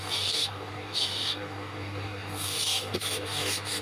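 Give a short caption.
Wood lathe turning a coconut-wood workpiece while a hand chisel cuts into it.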